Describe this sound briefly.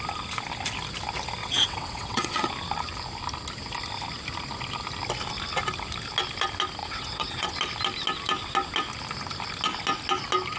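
Bricklayer's trowel working wet cement mortar on a hollow red brick wall: wet scraping and scattered knocks.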